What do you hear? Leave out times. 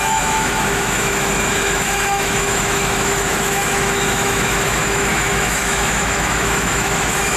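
SUDIAO SD-1325S automatic-tool-changer CNC router running a drilling job, with a steady spindle whine over machine and dust-extraction noise.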